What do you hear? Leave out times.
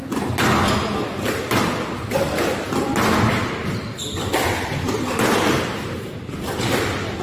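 Squash rally.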